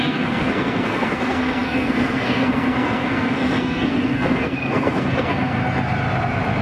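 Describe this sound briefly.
Freight train cars rolling past close by: a steady loud rumble of steel wheels on rail with repeated wheel clicks.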